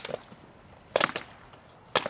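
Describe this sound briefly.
Rattan swords striking shields and armour in armoured sword-and-shield sparring.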